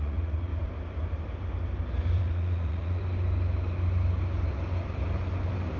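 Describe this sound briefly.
Diesel locomotive pulling out with the Maya 50 building-limit measuring car.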